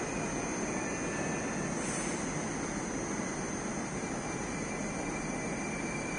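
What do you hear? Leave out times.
Moscow metro train pulling out of the platform, its cars running past close by with a steady rumble of wheels on rail.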